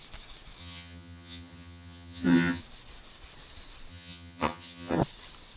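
A paper towel rubbing gently back and forth over the painted enamel body of a Necchi Supernova sewing machine, working metal polish into the finish with a soft, scratchy swish. There is a short murmur of voice about halfway through.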